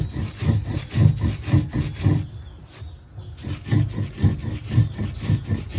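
Stone roller of a piedra de moler (grinding stone) rubbing back and forth over toasted pumpkin seeds, a fast rhythmic grinding at about three or four strokes a second. The strokes pause for about a second midway, then resume. This is the second pass, grinding the seeds fine.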